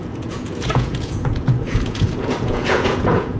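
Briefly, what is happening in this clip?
Handling noise as an iPad mini is pressed and worked into a snug red Spider-Man protective case.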